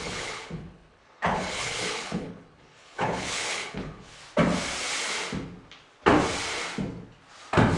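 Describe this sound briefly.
Sharp wooden knocks and clatter as things are picked up and set down on a wooden plank floor.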